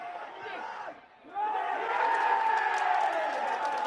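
Football stadium crowd with mixed voices, then bursting into a loud cheer about one and a half seconds in as a goal is scored, with clapping mixed in.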